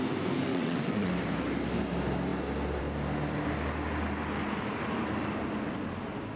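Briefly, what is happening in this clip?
Road traffic with a W-class tram running along street tracks and a car passing close by. A steady mix of vehicle noise with a low hum that shifts in pitch.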